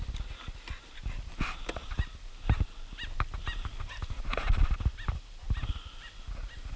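Metal ferret carry box being handled: a string of sharp knocks and rattles as the lid is worked and ferrets are lifted out, mixed with rustling, with the loudest knock about four and a half seconds in.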